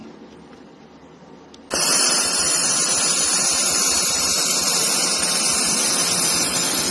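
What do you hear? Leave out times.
Handheld fiber laser welder welding a stainless steel door hinge seam: two spells of steady hissing from the shielding gas and weld.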